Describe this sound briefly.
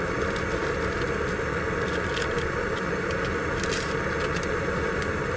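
A few sharp clicks and knocks from handling the cup and stove parts.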